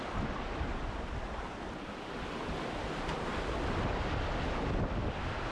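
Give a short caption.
Whitewater rushing over rocks in a small, shallow river rapid, heard close from a kayak, with wind noise on the microphone adding a low rumble.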